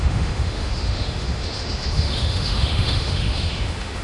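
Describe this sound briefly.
Small songbirds singing in the forest.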